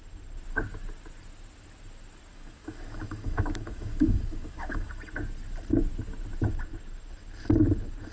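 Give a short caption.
Handling noises aboard a fishing kayak: irregular knocks and bumps against the hull as a freshly caught striped bass is held and handled.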